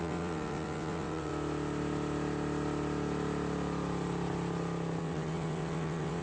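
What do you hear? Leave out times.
Dayton 5000 W generator's 11 hp Briggs & Stratton engine running fast.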